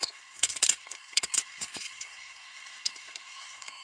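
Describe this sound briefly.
Plastic parts of a baby high chair clicking and knocking together as the tubular legs and backrest are handled and fitted. The clicks come irregularly, over a steady high-pitched whine.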